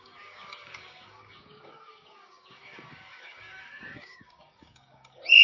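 Black-naped oriole giving one loud whistled call near the end, held on one pitch and then sliding steeply down. Before it there is faint, scattered bird chirping.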